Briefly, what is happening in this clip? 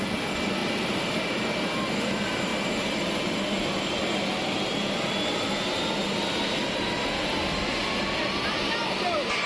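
Air Force One's jet engines running on the ramp: a steady loud rushing noise with several high whining tones.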